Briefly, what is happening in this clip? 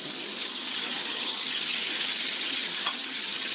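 Stir-frying in an iron wok over a high-powered gas burner: food sizzling continuously while the metal ladle clinks and scrapes against the wok.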